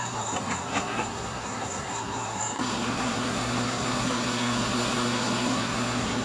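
Steady low hum with a faint hiss behind it, growing louder about two and a half seconds in. There are a couple of faint ticks about half a second in.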